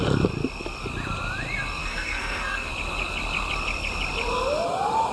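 Night ambience of insects chirring: a steady high trill with shorter chirps coming and going. A warbling whistle and a run of quick ticks come between about a half and two and a half seconds in. Near the end a single long call rises and then falls in pitch.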